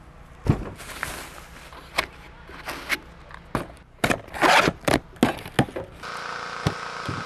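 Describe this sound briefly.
Unboxing handling noise: knocks and clicks of foam packing and a cardboard parts box being set down.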